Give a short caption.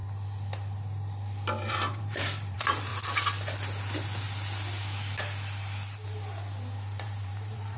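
A steel spoon scraping and clicking against a hot iron tawa as ghee is spread over an aloo paratha, with the fat sizzling.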